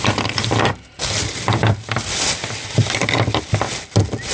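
Thin plastic shopping bag crinkling and rustling as it is shaken out, with small makeup containers clicking and clattering onto a wooden table as they tip out. There is a short pause about a second in.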